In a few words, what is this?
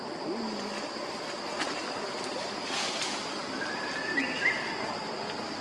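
insects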